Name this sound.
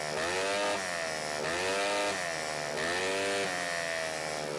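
scooter engine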